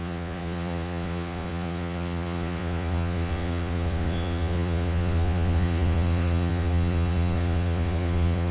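Haas VF-3SS CNC vertical machining center running, with coolant spraying inside its enclosure: a steady mechanical hum and hiss with a few constant tones. The low hum grows louder about halfway through.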